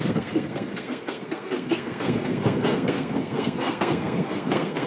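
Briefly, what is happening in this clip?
Narrow-gauge open-sided railway carriage running along the line: a continuous rumble of wheels on rail with the clickety-clack of frequent clicks over the track.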